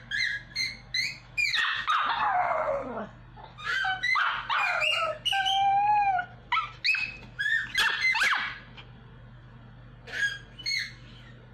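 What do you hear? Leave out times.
Pomeranian dog vocalizing in a string of high yips and whines with longer howl-like calls that slide down in pitch, broken by short pauses: the dog's attempt at singing.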